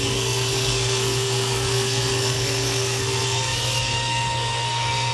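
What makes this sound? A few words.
table saw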